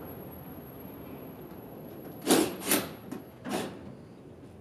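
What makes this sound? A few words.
hand tool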